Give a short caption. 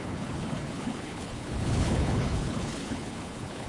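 Soft sea ambience.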